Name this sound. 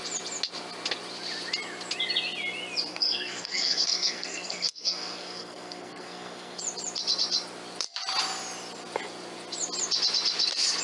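songbird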